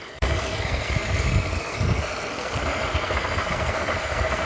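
Electric scooter motor driving a 4-inch water pump directly off solar panels, running steadily with a hum, while water gushes from the outlet pipe. The sound starts suddenly about half a second in.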